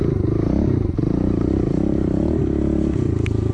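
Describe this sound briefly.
Dirt bike engine running as it is ridden over a rough grassy trail, its pitch rising and falling with the throttle, with some clatter from the bike over the bumps.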